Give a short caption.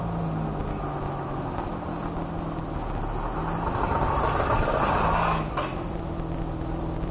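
BMW 325iX's straight-six engine running and revving under load as the all-wheel-drive car drives off a jack to test its transfer case.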